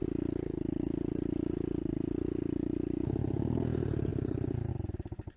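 Kawasaki KLX110 pit bike with a 143 cc big-bore kit: its single-cylinder four-stroke engine is running with a snapped exhaust pipe. The engine note drops about two and a half seconds in, then winds down and stops near the end.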